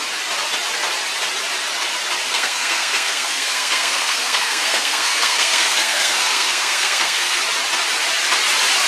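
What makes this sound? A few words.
background noise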